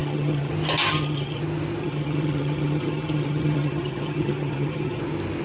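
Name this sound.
ladle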